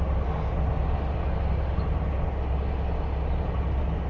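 Heavy truck's diesel engine running steadily under load while climbing a mountain grade, with a constant low drone and road noise.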